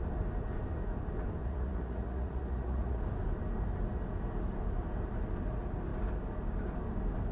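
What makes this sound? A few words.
ship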